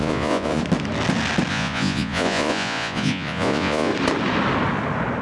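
A barrage of consumer fireworks: many bangs and crackling bursts in quick succession. The bangs stop about four seconds in, and the sound trails off.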